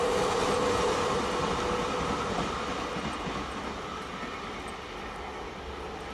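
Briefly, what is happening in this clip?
A Régio 2N double-deck electric multiple unit passing at speed.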